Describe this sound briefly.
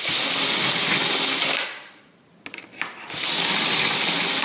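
Cordless drill boring a row of holes into a wooden panel through a drilling jig.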